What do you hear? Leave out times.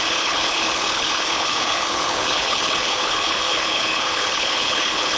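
Electric drill motor driving a saw blade on a homemade table saw, running with a steady whine while cutting a thin wooden strip.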